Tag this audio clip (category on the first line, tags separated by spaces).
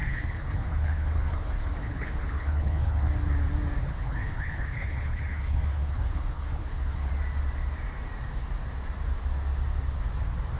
Soundscapes > Nature
alice-holt-forest phenological-recording nature raspberry-pi natural-soundscape soundscape meadow field-recording